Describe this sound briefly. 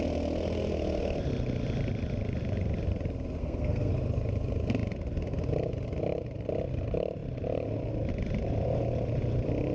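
Sport ATV engine running and revving up and down with the throttle, heard from on board while riding a dirt motocross track.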